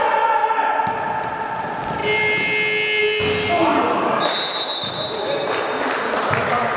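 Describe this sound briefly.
Players calling out on a basketball court, with the ball bouncing.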